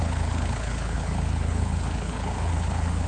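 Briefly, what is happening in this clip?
Medical helicopter's engine and rotor running on the ground ahead of lift-off.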